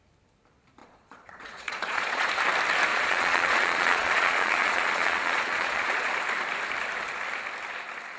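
Audience applauding in an auditorium: a few scattered claps about a second in swell into full, steady applause within another second and hold, easing slightly near the end.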